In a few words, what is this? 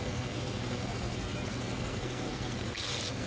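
welding torch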